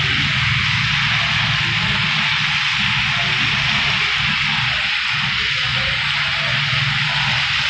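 Sauce sizzling in a hot pan on a gas stove: a steady, even hiss, with a low rumble underneath.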